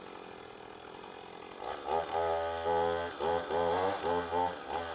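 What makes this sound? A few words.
chainsaw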